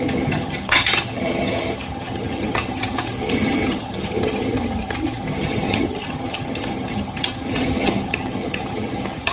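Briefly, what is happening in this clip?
A small screwdriver turning tiny screws down into the standoffs through a Raspberry Pi add-on board.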